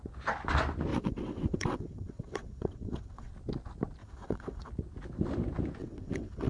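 Light scuffs and clicks of an English bulldog puppy's paws moving about on artificial turf, irregular, with one sharper click about two and a half seconds in.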